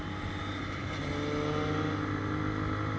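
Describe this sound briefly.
Motorcycle engine running while the bike is ridden.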